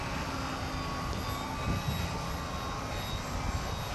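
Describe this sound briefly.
Electric motor and propeller of a 39-inch foam 3D RC airplane in flight, a thin whine that shifts a little in pitch as the throttle changes, over a steady low rumble.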